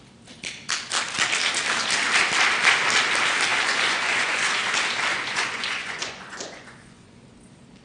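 Audience applauding: a crowd of hand claps that builds within the first second, holds steady, and dies away about seven seconds in.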